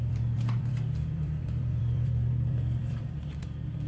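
A steady low mechanical hum, with a few faint soft clicks from tarot cards being handled.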